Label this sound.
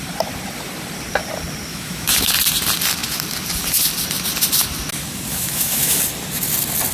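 paper sachet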